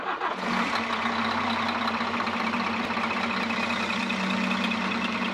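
2008 Scania K380EB bus diesel engine starting: a brief crank, then it catches almost at once and settles into a loud, steady idle about half a second in.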